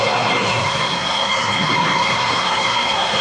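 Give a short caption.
Twin-engine F-15E Strike Eagle jets taxiing at low power: a steady turbine whine with high, even tones over a broad rush of jet noise.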